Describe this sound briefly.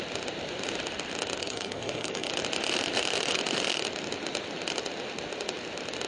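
Onboard sound of an engineless gravity racer rolling downhill on asphalt: tyre and rolling noise with the chassis rattling, growing steadily louder as it gathers speed. It is broken by sharp knocks from bumps.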